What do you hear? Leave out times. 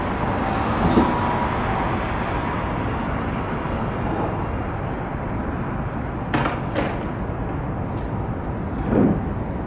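Steady hum of city road traffic, with a few brief clicks and knocks.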